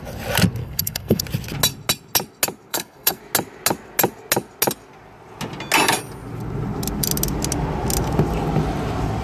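Ratchet wrench clicking on a 10 mm deep socket as it works a glow plug loose on a Sprinter diesel: a run of sharp, evenly spaced clicks, about three to four a second, that stops about halfway through. A single louder clack follows, then a steady low rumble with a few scattered clicks.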